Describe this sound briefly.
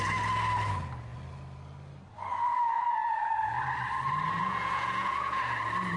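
Muscle car engine running and revving while its tyres skid, with about five separate long tyre squeals, some cutting off abruptly.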